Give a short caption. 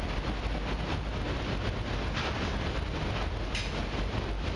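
Freight train's autoracks and boxcars rolling past, a steady rumble of steel wheels on rail.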